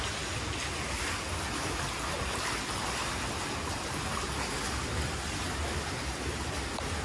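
Wind rumbling on the microphone over a steady wash of sea surf, with one short sharp click about seven seconds in.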